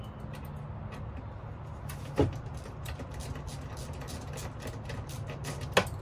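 Hand tool working at the fastenings of a plastic toolbox on a van floor: scattered small clicks and taps, a sharper knock about two seconds in, and a cluster of louder knocks and thumps near the end as the box is worked loose, over a steady low hum.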